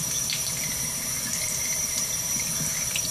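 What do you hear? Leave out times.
Kitchen faucet running a thin, steady stream of water into the sink, with small irregular splashes where a cat drinks from the stream.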